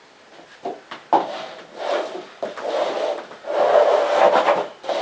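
Small cups slid and shuffled by hand across a wooden floor: irregular scraping and rubbing with a few light knocks, starting about half a second in.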